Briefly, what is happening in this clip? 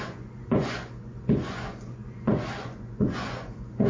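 A hand paint scraper drawn in short strokes across a sheet-steel truck door, lifting paint softened by citrus paint stripper.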